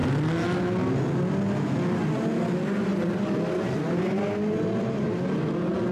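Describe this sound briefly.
A pack of BriSCA F2 stock car engines running together, loud and steady, with several engines revving up in overlapping rising pitches as the field gets going.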